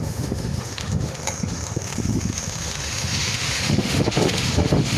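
Wind buffeting the microphone of a camera carried on a moving bicycle, a gusty low rumble, with a rushing hiss of riding that builds up about one and a half seconds in.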